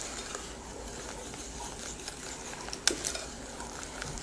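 Wooden spoon stirring a thick paste of baking soda and liquid castile soap in a glass bowl, faint scraping and squishing, with a light tap about three seconds in.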